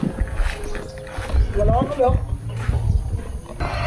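A cow in a livestock truck lowing in a low, drawn-out moo that starts about one and a half seconds in.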